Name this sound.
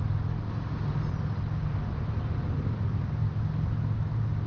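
drone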